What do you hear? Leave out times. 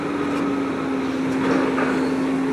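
MAIT HR130 rotary piling rig's engine and hydraulics running with a steady drone as the drilling bucket is hoisted out of the bore.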